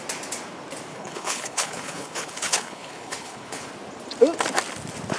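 Hardware cloth wire mesh clinking and rattling lightly in a few scattered clicks as it is pressed down and bent around the armature.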